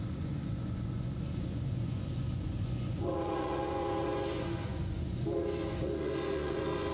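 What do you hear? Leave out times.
An approaching train's diesel locomotive blows its multi-chime air horn in two long blasts over the low engine rumble. After a sudden cut, CSX diesel locomotives pass close by with a steady low rumble and faint wheel clicks over the rails.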